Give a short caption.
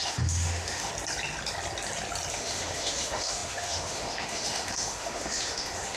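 Marinated chicken pieces deep-frying in hot oil in an iron kadai: a steady bubbling sizzle with dense fine crackle.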